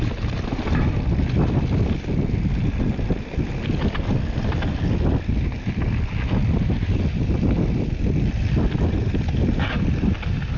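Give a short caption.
Mountain bike ridden along a dirt singletrack: a loud, steady rush of wind on the microphone and tyre noise, with scattered knocks and rattles from the bike over bumps in the trail.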